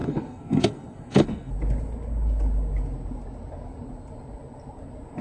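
Car windshield wiper sweeping across wet glass, with a few sharp knocks and squeaks in the first second and a half. A low rumble follows about two seconds in, and another short knock comes near the end.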